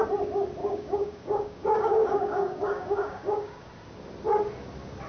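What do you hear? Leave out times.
A dog barking.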